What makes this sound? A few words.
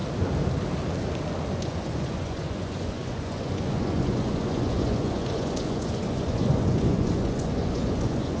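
rain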